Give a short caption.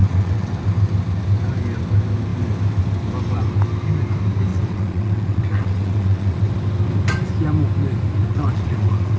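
Heavy open-pit mining machinery's diesel engines running with a steady low drone, with a few sharp knocks.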